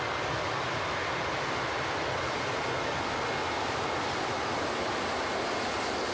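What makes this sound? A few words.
jet engine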